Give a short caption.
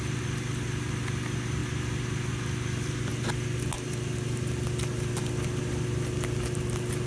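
Steady low machine hum.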